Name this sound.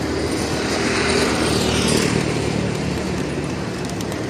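pigeon wings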